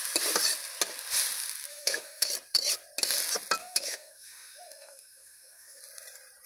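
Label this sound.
frying pan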